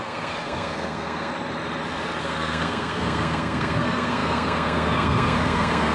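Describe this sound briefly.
Kubota M6040SU tractor's diesel engine running steadily under load as it works through flooded paddy mud, with the splash and churn of mud and water.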